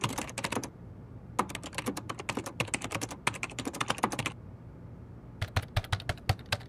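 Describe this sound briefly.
Rapid typing on a keyboard: quick runs of key clicks broken by several short pauses.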